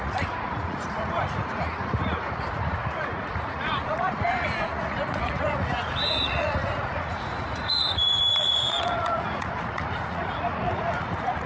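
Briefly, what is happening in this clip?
Distant shouting voices of players, coaches and spectators throughout.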